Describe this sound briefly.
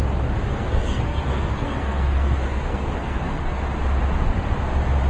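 Wind buffeting a handheld camera's microphone as an uneven low rumble, over a steady rushing noise.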